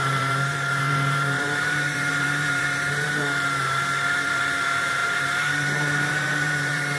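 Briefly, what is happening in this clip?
Random orbital sander with a dust-extraction hose running steadily as it sands body filler on a car panel. It gives a continuous whine whose pitch wavers slightly as it is pressed and moved over the surface.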